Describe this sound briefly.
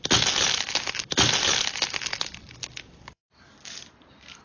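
Hands squeezing, pressing and kneading slime, some of it packed with foam beads, making dense runs of wet clicks, crackles and pops.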